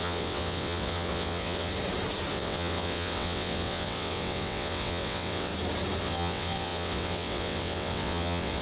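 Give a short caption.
Steady drone of a C-130 transport's turboprop engines heard inside the flight deck on approach to landing, with a low hum and a thin constant high whine over it.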